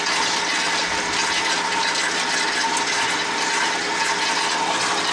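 Internal aquarium filter running, its outflow steadily bubbling and fizzing in the water with a faint steady hum underneath.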